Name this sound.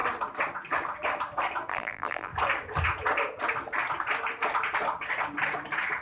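crowd clapping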